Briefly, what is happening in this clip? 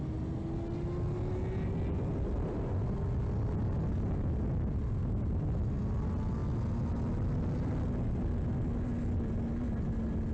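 Kawasaki Ninja ZX-6R's inline-four engine at track speed under a heavy rush of wind on the helmet microphone.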